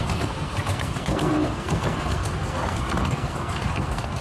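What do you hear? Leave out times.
Open passenger car of a 7¼-inch gauge miniature railway running along the track: a steady low rumble from the wheels with frequent sharp clicks and clatters.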